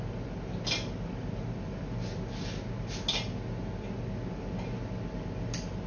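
Light clicks and taps of small metal parts being handled and fitted into an automatic transmission valve body, a handful scattered over several seconds, over a steady low background hum.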